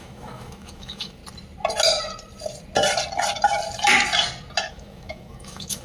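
Soaked moong dal being tipped from a steel bowl into a glass bowl of rice flour: a few clinks and knocks of the vessels about one and a half, two and a half and three and a half seconds in, with a short metallic ring.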